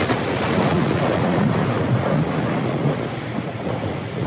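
A roll of thunder over steady rain: it breaks in suddenly, deep and loud, runs for about four seconds and dies away near the end.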